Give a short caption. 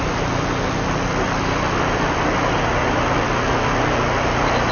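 Steady drone of jet aircraft engines and rushing air as heard aboard a chase plane in flight, with a steady low hum running through it.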